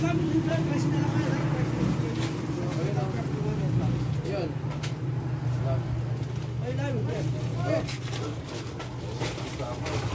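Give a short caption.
A motor, most like an idling vehicle engine, running with a steady low hum, with people talking in the background.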